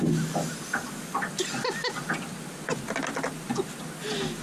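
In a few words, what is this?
dog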